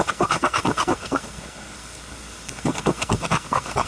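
Scratch-off lottery ticket being scratched in quick short strokes, several a second, with a pause of about a second in the middle before a second run of strokes.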